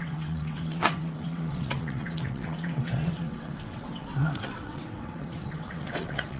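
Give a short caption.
Occasional light metallic clinks and taps of hand tools on the motorcycle's exhaust, a few of them ringing briefly, over a steady low hum.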